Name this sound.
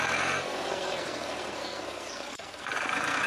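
tractor engine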